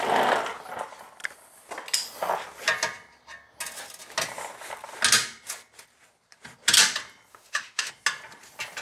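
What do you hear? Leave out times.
Handling noises as work gloves are pulled on: irregular rustling and scuffing with scattered short knocks.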